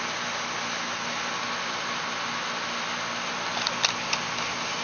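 Steady outdoor background noise with a faint, even hum, broken by three short clicks about four seconds in.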